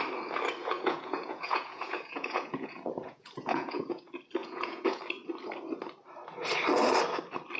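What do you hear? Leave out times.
Close-up eating sounds: wet chewing and slurping of glass noodles from saucy steamed chicken, with chopsticks clicking against the dish. Scattered clicks and short bites come first.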